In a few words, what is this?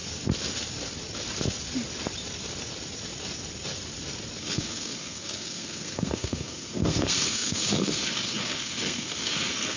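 pouring grain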